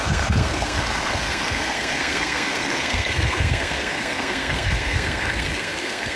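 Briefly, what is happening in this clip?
Shallow hot-spring runoff stream running over mud and stones, a steady rush of water with a few soft low thumps.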